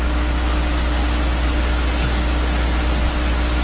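Aquarium aeration running: a steady low hum with an even hiss, as air bubbles stream up through the tank water.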